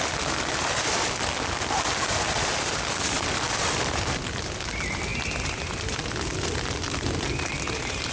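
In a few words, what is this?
rain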